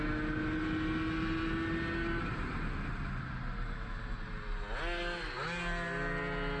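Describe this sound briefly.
Tomos racing moped's small two-stroke engine running hard at high revs over wind rush, its pitch climbing slowly as it accelerates.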